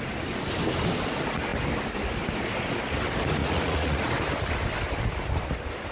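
Surf washing onto a sandy beach, with wind buffeting the microphone in a fluctuating low rumble. A couple of brief scratches, likely the charcoal stroking the paper, stand out near the start and near the end.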